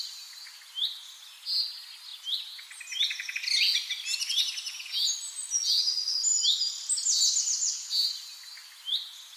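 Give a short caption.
Songbirds singing.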